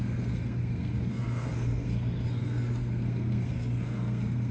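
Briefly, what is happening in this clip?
Steady low outdoor hum.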